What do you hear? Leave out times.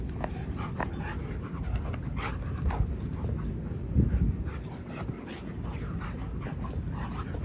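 Two dogs playing rough, with many short dog vocal sounds over a steady low rumble.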